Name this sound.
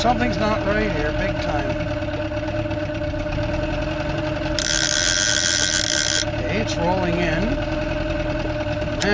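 outboard motor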